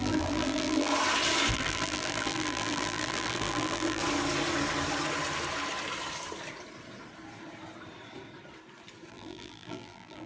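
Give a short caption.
Crane commercial toilet flushing through its flushometer valve.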